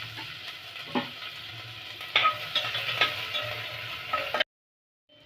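Chopped onions sizzling in hot oil in a pressure cooker, with a spoon knocking and scraping against the pot a few times as they are stirred. The sizzle cuts off suddenly about four and a half seconds in, and a couple of clicks follow.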